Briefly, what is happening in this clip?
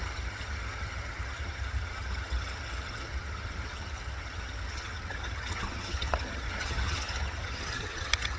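Kayak paddle strokes: the blades dip and pull through shallow water, and water swishes and splashes along the hull.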